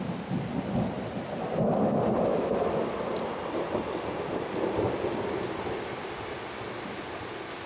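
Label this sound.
thunderstorm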